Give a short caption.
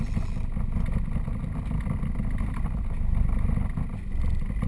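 A fishing boat's engine running, a steady low rumble.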